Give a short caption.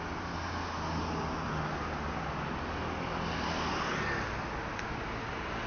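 Road traffic: cars passing on a city street, engines and tyres rumbling and swelling as a car goes by mid-way.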